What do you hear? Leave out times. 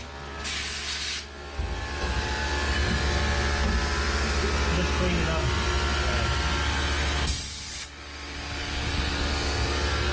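Tormach PCNC 1100 CNC mill running a toolpath, its spindle and end mill cutting an aluminum part with a steady whine and hum that grows louder as the machine is approached. Three short bursts of hiss break in, two close together and one later.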